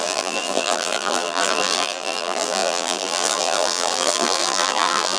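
An osprey calling: a series of short, rising whistled chirps, about two a second, clearest in the first half, over a dense irregular crackling and rustling.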